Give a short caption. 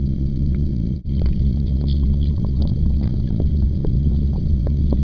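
Muffled underwater noise picked up through a waterproof camcorder's housing: a steady low rumble.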